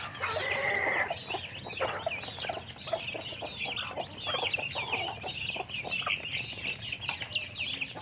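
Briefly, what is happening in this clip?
Many young chicks peeping continuously, a constant chorus of short, high, falling cheeps.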